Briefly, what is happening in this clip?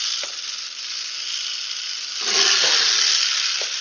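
Porcupine rattling its quills, a defensive warning.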